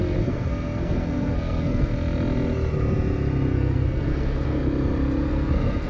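Honda CRF250L Rally's single-cylinder four-stroke engine running under way, its note shifting up and down with the throttle.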